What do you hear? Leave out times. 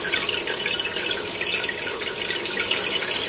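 Aquarium water bubbling and trickling steadily, played through a laptop's speakers.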